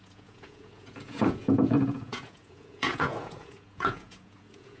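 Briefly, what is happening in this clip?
A stainless steel pan of vegetables simmering with a steady hiss while a spatula stirs and scrapes and the metal lid clinks and knocks against the pan.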